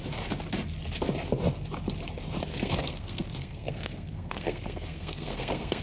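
Plastic-bagged products and cardboard rustling and crinkling as hands rummage through a shipping box, in an irregular stream of small crackles.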